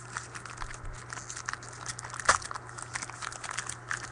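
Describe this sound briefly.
Crinkling and crackling of a trading-card pack wrapper being handled and opened, with the light clicks of cards being shuffled.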